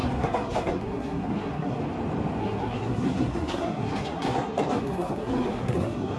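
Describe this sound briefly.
Keio Inokashira Line electric train running at speed, heard from inside the car: a steady rumble of wheels on the rails with many clicks as the wheels cross rail joints.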